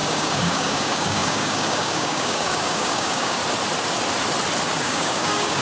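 Water pouring over a small weir into a churning pool, a steady loud rush.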